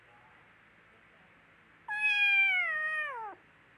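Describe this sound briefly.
Kitten meowing: a faint short mew.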